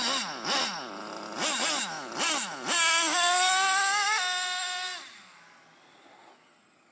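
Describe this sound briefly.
Small two-stroke nitro (glow-fuel) engine of an HPI Super Nitro RS4 RC car, an RB C5, idling steadily.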